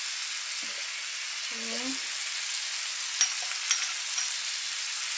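Meat sizzling steadily in a hot frying pan, with two sharp clicks a little past the middle.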